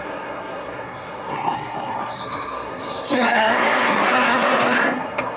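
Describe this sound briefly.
Birds chirping.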